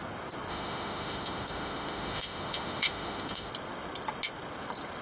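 Sharp metallic clicks and taps of a leverlock stiletto switchblade handled in the fingers. There are about a dozen irregular clicks, and the loudest comes about halfway through.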